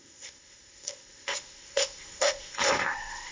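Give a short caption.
Small screwdriver working on the plastic case of a Parkside 20 V tool battery pack: scattered clicks, taps and short scrapes of metal on plastic as screws are taken out and the case is handled.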